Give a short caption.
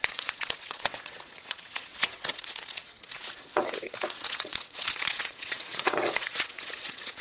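Plastic bubble wrap and a padded mailer being pulled apart and unwrapped by hand, crinkling with dense, irregular crackles.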